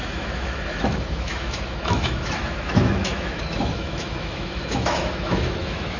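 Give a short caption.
CNC swing shear line for transformer core steel running.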